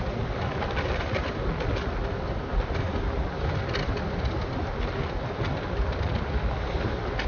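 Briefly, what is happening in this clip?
PATH rapid-transit train running on the rails.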